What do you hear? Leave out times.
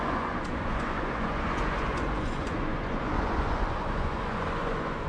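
Steady road traffic noise with cars going by, heard from a moving bicycle, with light clicks now and then.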